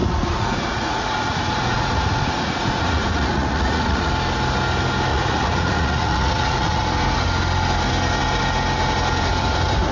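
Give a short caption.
Honda Acty truck's small three-cylinder engine idling steadily.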